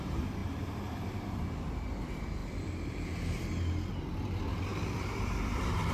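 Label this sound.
bus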